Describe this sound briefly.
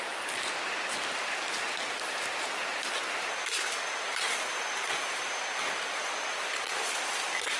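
Forest ambience, a steady high hiss.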